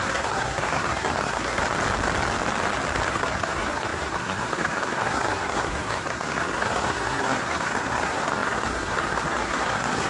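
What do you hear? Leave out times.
Heavy rain falling steadily, heard from under a clear plastic umbrella as the drops hit its canopy.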